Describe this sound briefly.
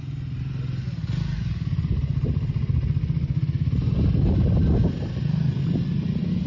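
Triumph Scrambler 400 X's liquid-cooled single-cylinder engine pulling away and riding past with a pulsing exhaust note.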